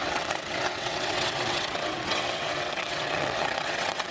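Several demolition-derby truck engines running loud and revving unevenly together, with a few sharp knocks of metal on metal among them.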